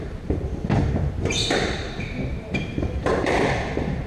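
Squash rally: the ball cracks sharply off rackets and walls several times, each hit echoing around the court, with short squeaks of shoes on the wooden floor in between.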